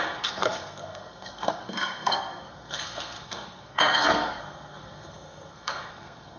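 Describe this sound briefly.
Thin clear plastic food trays clicking and knocking as they are pulled apart and set down on a ceramic plate.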